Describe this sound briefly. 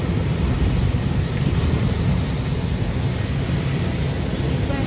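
Britten-Norman Islander's twin piston engines and propellers running at low power on the ground, a steady drone with a held hum, heard from inside the cabin.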